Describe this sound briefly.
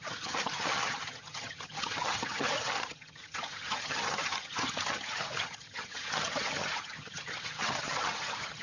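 Dry, grainy red dirt crumbled by hand from a block and trickling into a tub of water.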